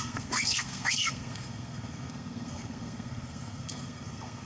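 Young female macaque screaming in distress after being bitten: three short, shrill cries in the first second and a half, then quiet. A low steady hum runs underneath throughout.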